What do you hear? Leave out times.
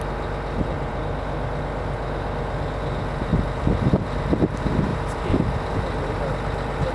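Idling bus engine right behind the microphone: a steady, loud running noise from the bus as it waits to leave, nearly drowning out the interview voices beneath it. A few short knocks and thumps come through it.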